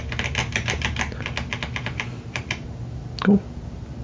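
Computer keyboard typing: a quick run of keystrokes for about two seconds, then a few more keystrokes shortly after.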